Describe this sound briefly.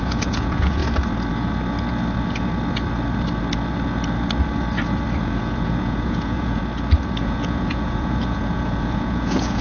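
A steady machine hum with several fixed tones runs throughout, under scattered soft clicks and crackles of flatbread being torn and pizza being chewed.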